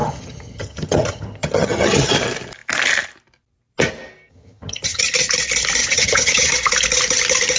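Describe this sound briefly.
Kitchen cooking sounds: food sizzling in a pan.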